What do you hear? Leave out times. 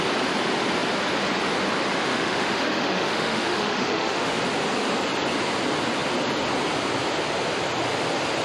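Water rushing into a canal lock chamber through the upstream gate's sluices as the lock fills to raise the boat: a steady, unbroken rush of falling water.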